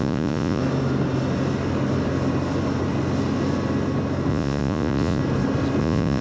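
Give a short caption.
Heavy diesel earthmoving machinery (large excavators and off-highway dump trucks) running steadily, its engine note shifting a couple of times.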